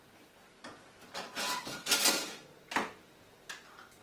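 Kitchen handling noise as the sauce is fetched: a scraping, clattering stretch of about a second in the middle, then two short knocks near the end.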